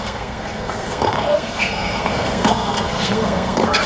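Tennis ball struck by rackets in a rally on a hard court: the serve right at the start, then three more crisp hits about every second and a half, over a steady crowd murmur.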